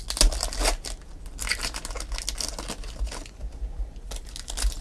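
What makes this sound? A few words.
card pack wrapper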